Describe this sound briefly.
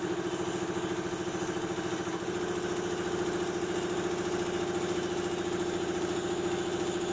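Air-cooled high-pressure air compressor starting up and running steadily with a mechanical hum.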